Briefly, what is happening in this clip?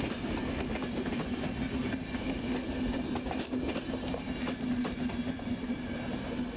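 Passenger coaches rolling past, their wheels clattering over the rail joints with a steady hum beneath.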